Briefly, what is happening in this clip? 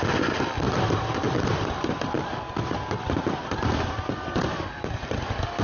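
Aerial fireworks shells firing and bursting in a dense grand-finale barrage: loud, rapid, overlapping bangs with almost no gap between them.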